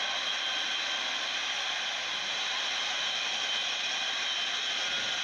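Antonov An-124 Ruslan's four Ivchenko-Progress D-18T turbofans running steadily on the runway: a rushing jet noise with several high whining tones over it.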